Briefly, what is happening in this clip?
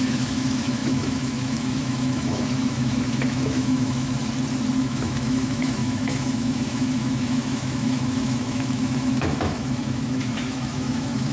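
Chicken, onions and green peppers frying in a bubbling sauce in a granite-coated pan, a steady sizzle with a low hum underneath. A few light clicks come through now and then.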